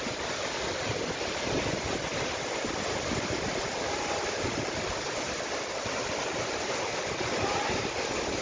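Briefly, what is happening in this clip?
A waterfall and the rocky stream below it: a steady rush of falling and tumbling water.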